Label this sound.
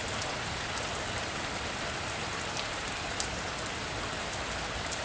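hiss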